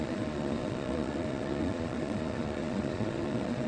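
Steady whirring hum of a running fan, with one constant mid-pitched tone over an even rush of air.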